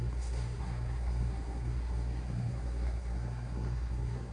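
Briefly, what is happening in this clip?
1980s R-22 air-conditioning system running: a steady compressor hum under a loud hiss of refrigerant flowing through the coil, heard up close at the grille.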